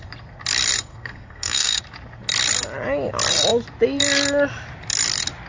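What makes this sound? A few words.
ratchet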